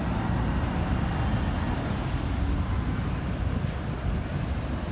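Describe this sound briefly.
Steady road traffic with cars passing, and a Dubai Tram running by on its rails.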